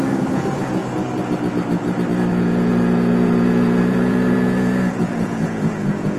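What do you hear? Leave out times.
MZ ETZ 250's single-cylinder two-stroke engine running under way, heard onboard with wind noise over the microphone.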